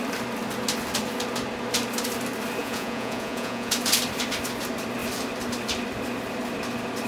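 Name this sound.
paper rustling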